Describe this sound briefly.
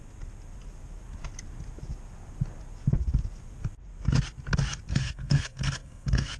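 A cordless drill-driver in many short bursts, backing bolts out of an automatic transmission valve body, with clinks and scrapes of small metal parts.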